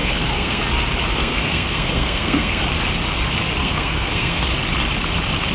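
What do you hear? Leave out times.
Steady rushing of a shallow stream of running water.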